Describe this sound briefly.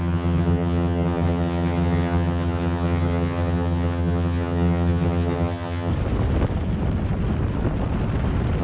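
Steady wind noise buffeting the microphone of a moving car, over low road rumble.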